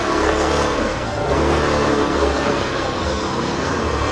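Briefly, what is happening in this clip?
Small motorbike's engine running steadily while being ridden.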